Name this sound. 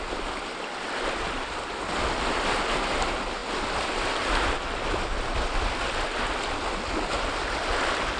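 waves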